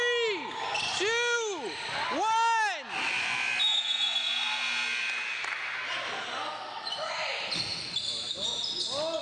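Gym scoreboard buzzer sounding a steady tone for a few seconds at the end of regulation time. Before it and again near the end there are loud pitched sounds that swoop up and down about once a second.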